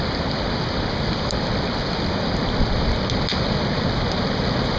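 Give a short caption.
Ocean surf breaking on a sandy beach: a steady low rumble and hiss, with a few sharp clicks.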